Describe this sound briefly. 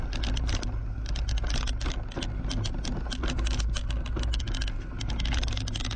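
Mountain bike rolling fast down a rough dirt singletrack, heard from a camera mounted on the bike or rider: a steady low rumble with constant irregular rattling and clacking from the bike jolting over the trail.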